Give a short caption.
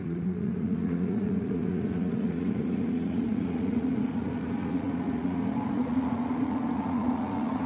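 A pack of standard saloon race cars lapping a dirt speedway oval. Several engines run at once, their notes rising and falling over and over as the cars accelerate and back off through the corners.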